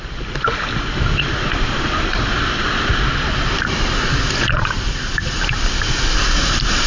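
Waterfall pouring into a plunge pool: a steady rush of falling water, with occasional short sharp splashes and ticks of water close by, the strongest about four and a half seconds in.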